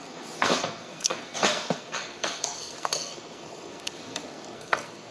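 Scattered clinks and knocks of dishes and tableware. The sharpest come about a second in, again around two seconds in and twice near the end.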